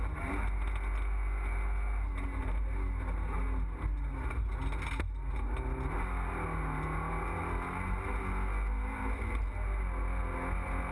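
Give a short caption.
Fiat Panda rally car engine heard from inside the cabin, revving hard and dropping back again and again as the car is driven flat out through gear changes and corners.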